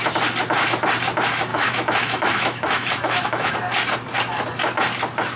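Paper rustling and crinkling as a cat paws and pulls at papers on a shelf, a fast irregular run of small crackles and scrapes.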